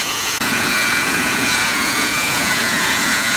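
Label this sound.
circular saw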